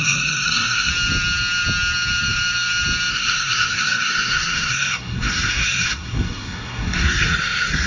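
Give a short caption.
A Dremel rotary tool on a flexible shaft runs at slow speed with a steady high whine as its small round cutting bit jigs marks into a bone knife handle. The whine breaks off briefly a few times. A shop fan's low hum and rumble run underneath.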